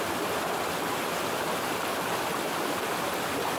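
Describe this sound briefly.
Running water rushing steadily and unbroken, with no pauses or distinct splashes.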